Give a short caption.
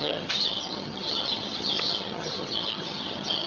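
Small birds chirping.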